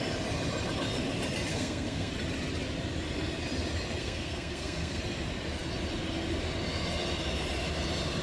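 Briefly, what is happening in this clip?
Intermodal freight train rolling past, its double-stack container cars and trailer flatcars making a steady rumble of wheels on the rails with occasional clacks.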